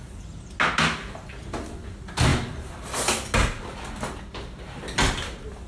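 A series of six or so sharp clacks and knocks over a few seconds: a microwave door being handled and bowls of melted chocolate being set down on the kitchen countertop.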